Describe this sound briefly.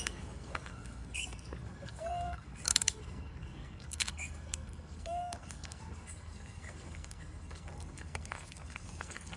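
Thin plastic jelly cups crackling and clicking as a macaque handles and licks them, in scattered sharp clicks over a low steady hum.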